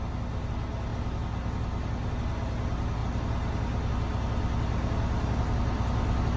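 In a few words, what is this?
truck engine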